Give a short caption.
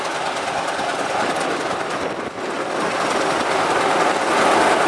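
A Sulzer Type 2 diesel locomotive approaches and passes hauling coaches. The engine and the rumble grow louder to a peak as the coaches go by, with wheels clicking over the rail joints.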